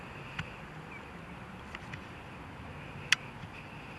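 Steady low rumbling background noise with a faint higher hum, broken by a few sharp clicks, the loudest about three seconds in.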